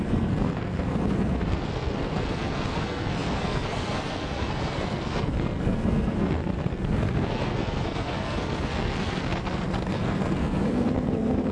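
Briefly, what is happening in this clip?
Heavy wind buffeting on the microphone of a rider moving fast downhill, with a low hum from the vehicle that comes and goes and wavers a little in pitch.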